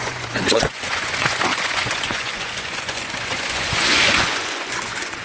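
A sharp knock a little under a second in, then a short hard puff of breath about four seconds in: a person blowing by mouth to clear debris from the injector bore.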